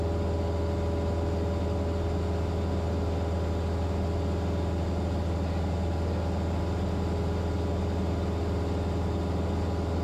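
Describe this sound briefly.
Light airplane's piston engine and propeller running steadily, a constant low drone with a few steady higher tones and no change in power, heard from inside the cockpit.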